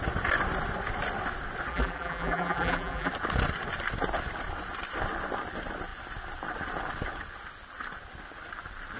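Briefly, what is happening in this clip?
Dirt bike engine running at low revs on a rough downhill trail, with irregular knocks and clatters from the bike jolting over bumps and rocks, a few of them sharp.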